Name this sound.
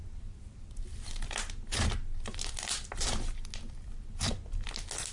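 slime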